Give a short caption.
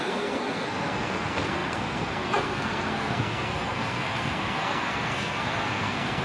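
Outdoor road traffic noise.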